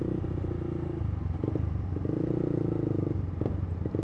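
Motorcycle engine running steadily under way, with a few short clattering knocks as the bike goes over an uneven, bumpy road.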